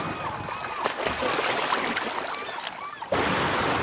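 Seawater lapping and sloshing, with faint gliding whistles over it. About three seconds in, it jumps suddenly to a louder, steady rush of water.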